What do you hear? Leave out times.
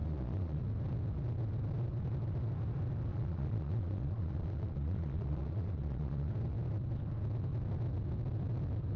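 Steady, even low rumbling noise with no distinct calls or events in it, as picked up by an outdoor webcam microphone.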